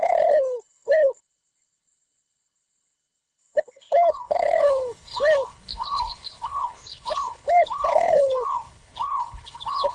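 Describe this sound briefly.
Doves cooing in runs of short repeated notes, each note falling in pitch, from a mixed call track of spotted, red collared and zebra doves.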